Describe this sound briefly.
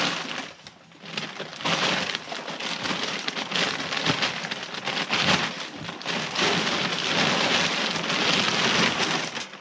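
Sweet-mix grain feed pouring from plastic feed bags into a wheelbarrow, with the bags rustling. It is a steady, rain-like rush broken by a few short pauses.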